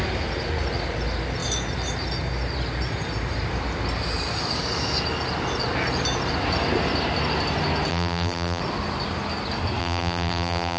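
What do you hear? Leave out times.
Steady outdoor background noise: a low rumble that swells and fades under an even hiss, with a faint steady high tone. No clear sheep bleats stand out.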